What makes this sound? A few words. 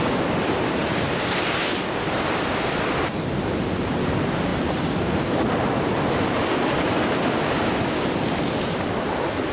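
surf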